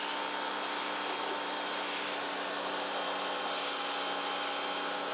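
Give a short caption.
Humbee WE-H1900 electric pressure washer running, its motor humming steadily under the hiss of the water jet spraying rubber floor mats.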